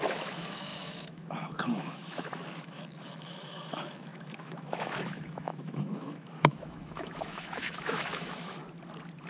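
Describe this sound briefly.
Water splashing and sloshing beside a kayak as a hooked striped bass (rockfish) thrashes at the surface, in irregular bursts.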